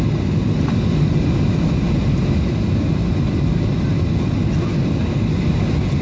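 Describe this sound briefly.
Steady low rumble of a Boeing 737-800's CFM56-7B engines and airflow, heard inside the passenger cabin on the landing approach with the flaps extended.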